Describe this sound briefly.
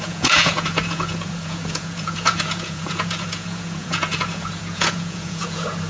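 Paintbrush dabbing paint onto a papier-mâché volcano: faint, irregular light taps.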